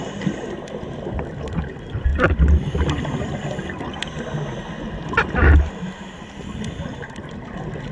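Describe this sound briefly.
Scuba diver breathing through a regulator underwater, heard through a camera housing.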